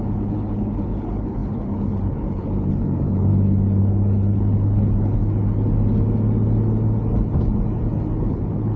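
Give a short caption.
BMW X4 M40i's turbocharged inline-six running on the move, its low engine hum swelling and easing several times as the throttle changes, over steady tyre and road rumble.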